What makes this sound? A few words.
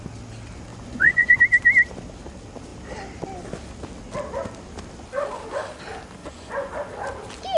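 whistling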